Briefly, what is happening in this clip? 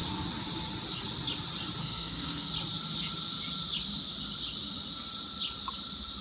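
Periodical (17-year) cicadas chorusing: a steady, high-pitched drone with short faint chirps scattered through it.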